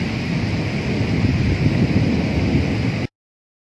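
Heavy rain pouring steadily, with wind rumbling on the microphone. The sound cuts off abruptly about three seconds in.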